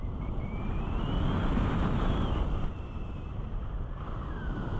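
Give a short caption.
Rushing airflow over a Musger MG12a glider in flight, buffeting the on-board camera's microphone, swelling and easing a few times.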